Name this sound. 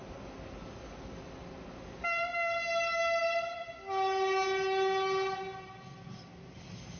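train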